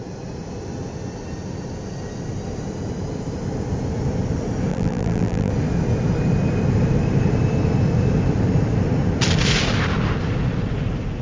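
A deep rumbling effect that swells steadily louder over several seconds, with faint rising whistle-like tones above it and a sharp crackling burst about nine seconds in.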